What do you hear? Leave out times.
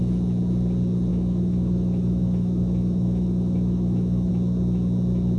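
Steady electrical mains hum from the Symphonic portable turntable's amplifier coming through its speakers, with the set switched on and nothing playing yet.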